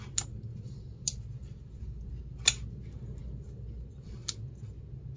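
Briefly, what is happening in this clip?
Brass-handled CIVIVI Elementum Mini folding knife clicking as its blade is flipped open and snapped shut: six sharp clicks at uneven intervals.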